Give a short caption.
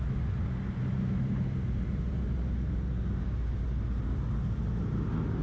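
Yamaha MT-09's three-cylinder engine running at riding speed among a pack of other motorcycles.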